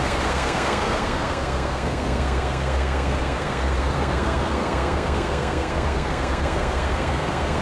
頭城鎮外澳里, Yilan County - In the beach
Hot weather, In the beach, Sound of the waves, There are boats on the distant sea
Zoom H6 MS+ Rode NT4